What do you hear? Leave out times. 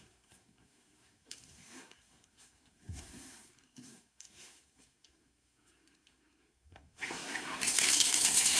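A cloth rag rubbing and wiping around a bathtub drain opening, with scattered soft knocks and scrapes.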